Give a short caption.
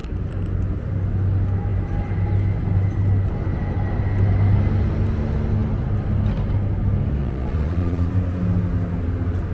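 Motor vehicle engine running close by.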